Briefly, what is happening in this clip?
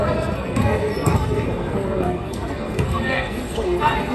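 Basketball bouncing on a hardwood gym floor during play, with indistinct voices echoing in the large gym.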